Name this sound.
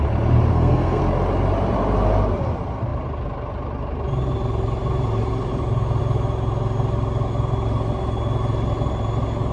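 telehandler engine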